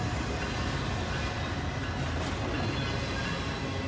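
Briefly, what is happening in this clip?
Union Pacific double-stack container freight train rolling past close by: a steady rumble and clatter of cars and wheels on the rails, over the low drone of a diesel locomotive's engine.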